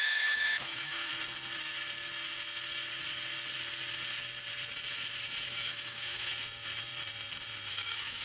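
AC TIG welding arc on cast aluminium: a steady buzzing hum with a sizzling hiss that strikes up about half a second in and keeps going as the crack in the motor mount bracket is filled.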